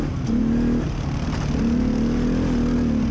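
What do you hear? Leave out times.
ATV engine running close up while riding, its revs rising and falling again and again as the throttle is worked.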